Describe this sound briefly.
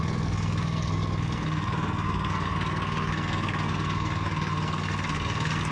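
A motor engine running steadily.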